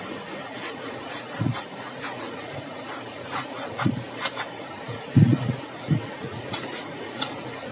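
Small scissors snipping through paper covered in clear tape: a scattering of faint cuts and paper rustles, with a soft low thump about five and a half seconds in.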